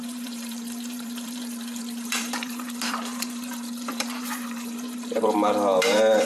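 Eggplant and tomato stew sizzling in a nonstick saucepan while a spoon stirs it, with a few sharp clicks of the spoon against the pan, over a steady low hum. A voice is heard briefly near the end.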